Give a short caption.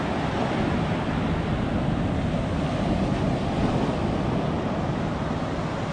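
Ocean surf breaking and washing up a sandy beach in a continuous rush.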